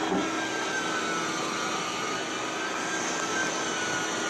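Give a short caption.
A Rotovac DHX rotary carpet extractor runs steadily on carpet, its vacuum suction making a steady hum with a high whine that wavers slightly.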